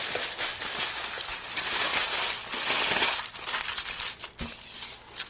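Aluminium foil crinkling and crumpling as it is folded and wrapped around a portion of raw pork ribs, in uneven rustling bursts that die down near the end, with a soft knock just before it stops.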